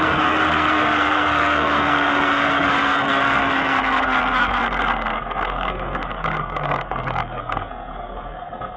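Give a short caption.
Small motorbike engine running along at speed with heavy wind rush, its pitch falling slowly as it slows down.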